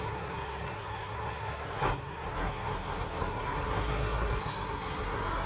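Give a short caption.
Ford County 1184 TW tractor's six-cylinder diesel engine running steadily under load while pulling a six-furrow Kverneland plough through the soil.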